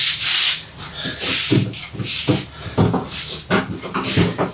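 Oiled dough being pulled and pressed by hand on a countertop: short wet smacks and slaps, several over a few seconds, with breathy puffs between them.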